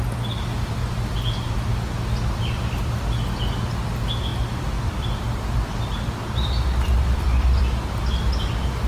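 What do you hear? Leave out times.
Small birds chirping on and off over a steady low background hum.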